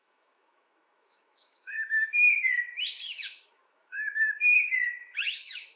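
Common blackbird singing two phrases. Each is a low, fluty warble that ends in a higher, squeaky twitter; the first starts about one and a half seconds in and the second about three and a half seconds in.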